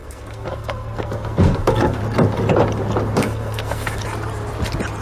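Footsteps crunching on a dirt-and-gravel lot, a few irregular steps about one and a half seconds in, over a steady low hum.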